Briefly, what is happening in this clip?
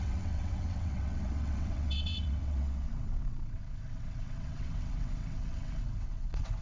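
Kubota LX2610 compact tractor's three-cylinder diesel engine running steadily at working revs while the root grapple unloads logs.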